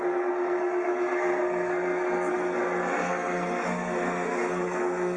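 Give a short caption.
Twin-engine propeller aircraft flying overhead.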